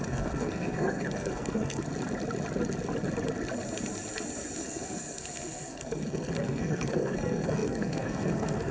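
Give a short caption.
A scuba diver's regulator heard underwater on the camera: two long stretches of bubbling exhaled air.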